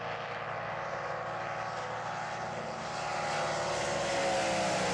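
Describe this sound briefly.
Several supercharged displacement-class race boats running at full throttle.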